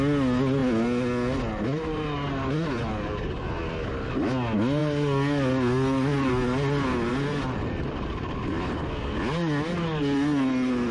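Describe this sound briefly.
Yamaha YZ250 two-stroke motocross bike engine with an FMF exhaust, ridden hard around a track: the pitch climbs and drops over and over as the throttle is opened and closed.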